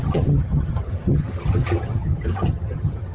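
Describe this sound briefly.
Wind buffeting the microphone in uneven gusts on a small open boat, with scattered light knocks and rustles as a herring net is hauled in over the side.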